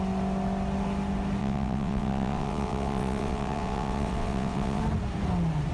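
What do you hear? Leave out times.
A 1992 Honda Civic's four-cylinder engine heard from inside the cabin as it accelerates, its pitch slowly rising.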